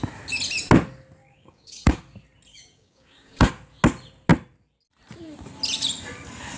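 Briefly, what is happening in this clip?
Cleaver chopping down onto a wooden chopping board while cutting the fins off a needlefish: about six sharp chops at uneven intervals, the last one among the loudest.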